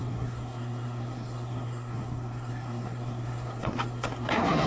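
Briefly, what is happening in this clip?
A large dog's feet knock a few times on a wooden dock.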